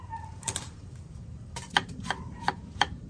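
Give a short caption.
Kitchen knife knocking on a thick wooden chopping block as garlic cloves are crushed and chopped: scattered sharp knocks.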